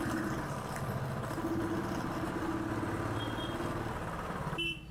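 Motorcycle engine running steadily at low riding speed. A short high beep sounds near the end, and the engine sound drops off sharply just before the end.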